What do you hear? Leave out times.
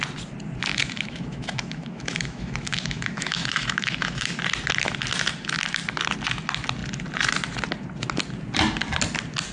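Packaging being unwrapped by hand: continuous crinkling and tearing with many small, sharp clicks, as a mailed package of silver coins is opened.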